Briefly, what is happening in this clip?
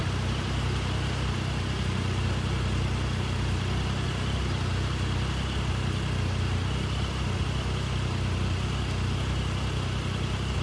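Road vehicle engines idling steadily at a closed level crossing barrier, a low, even hum that does not change.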